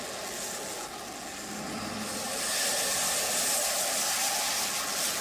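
Fighter jet engine noise: a steady rushing roar that grows louder about one and a half seconds in, as in a jet passing in flight.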